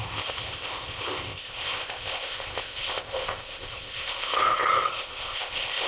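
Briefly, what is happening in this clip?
Wire whisk beating flour into cake batter by hand, a steady run of scraping and light clicks of the whisk against the bowl as the flour is worked in gradually.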